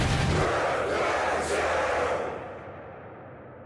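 Loud, dense rushing noise of an anime battle soundtrack's effects. It fades away about two and a half seconds in, leaving a faint low hum.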